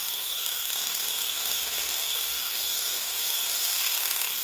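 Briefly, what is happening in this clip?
DeWalt DCD996 cordless hammer drill in hammer-drill mode at its highest speed, boring a hole into a concrete slab with a masonry bit.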